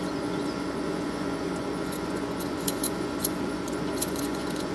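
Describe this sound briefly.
A steady hum.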